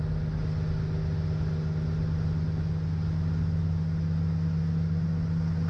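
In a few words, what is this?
boat engine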